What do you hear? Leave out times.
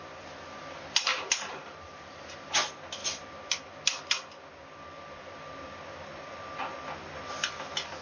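Metal utensil clinking and scraping against a sauté pan as creamed spinach is stirred on the stove: irregular bunches of sharp clicks, over a steady fan hum and a faint steady high tone.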